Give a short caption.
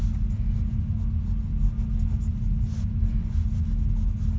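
Graphite pencil scratching across sketchbook paper in many short, irregular strokes, over a steady low hum.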